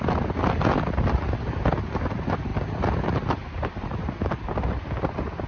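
Wind buffeting the microphone of a moving motorcycle, a loud gusty rush with road noise underneath, easing a little in the last couple of seconds as the bike slows behind traffic.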